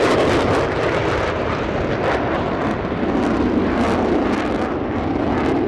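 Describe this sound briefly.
Loud, crackling jet noise from a USAF Thunderbirds F-16 Fighting Falcon in flight.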